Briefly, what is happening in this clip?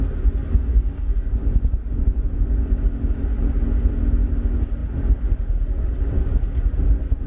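Vehicle driving along a gravel track, heard from inside the cab: a steady engine drone over a constant low rumble of tyres on gravel.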